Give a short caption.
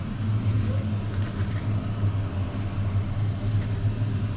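Steady low drone inside an enclosed aerial ropeway cabin as it travels along the cable over the river, with a couple of faint clicks.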